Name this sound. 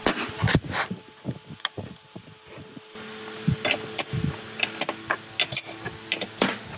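tool on metal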